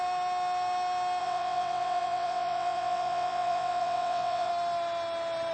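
Football TV narrator's long, drawn-out goal cry ("Goooool"), one held shouted vowel at a steady pitch that sags slightly and breaks off near the end.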